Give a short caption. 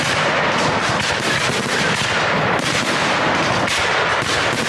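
Aerial firework shells bursting in a rapid, almost unbroken barrage of bangs, one after another with hardly a gap.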